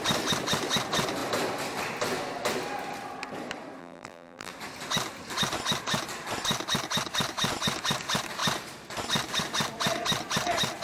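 Airsoft gun firing on full auto as a rapid stream of sharp clicking shots. Firing stops briefly about three and a half seconds in, then resumes in a longer run of bursts.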